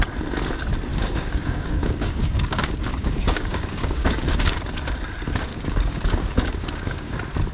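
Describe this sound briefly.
Mountain bike riding down a rooty, bumpy dirt trail: tyres rolling over dirt and roots, with frequent irregular rattles and knocks from the bike as it hits the bumps, over a steady low rumble.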